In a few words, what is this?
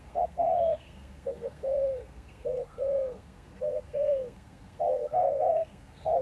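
dove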